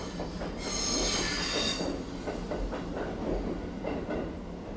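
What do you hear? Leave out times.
Electric trains at a small station.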